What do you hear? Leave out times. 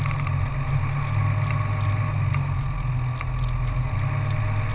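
A four-wheel-drive vehicle driving along a dirt track: a steady low rumble of engine and tyres, with wind noise on the microphone.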